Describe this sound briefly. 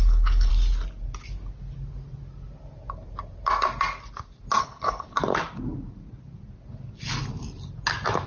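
Small plastic cases being handled and clicked open, with a scatter of sharp plastic clicks and crinkly rustling.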